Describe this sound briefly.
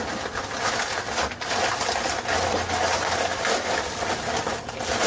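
Plastic poly mailer being torn open and handled, its film crinkling and rustling in short irregular bursts as the black plastic-wrapped contents are pulled out.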